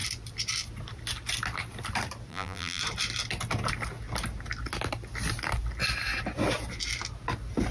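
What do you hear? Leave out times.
A cat eating dry kibble: faint, irregular crunching and chewing, with a few louder crunches now and then. A low steady hum runs underneath.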